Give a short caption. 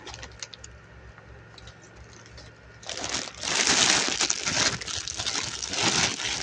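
Doll packaging crinkling and rustling as it is handled.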